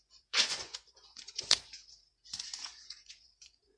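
Rustling and crinkling of a plastic adhesive stencil transfer being handled and laid onto a cotton kitchen towel, in short scratchy bursts with one sharp tap near the middle.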